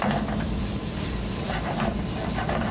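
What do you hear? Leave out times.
Chickpea curry sizzling steadily in a frying pan.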